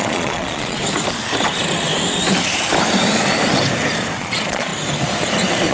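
A radio-controlled ATV model running on a concrete track, its motor and tyres making a steady whirring noise, with a few short knocks.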